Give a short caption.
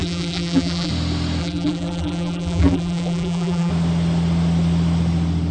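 A Wash World automatic car wash's spot-free rinse spraying water onto the car, heard from inside the cabin over a steady low hum of the wash machinery.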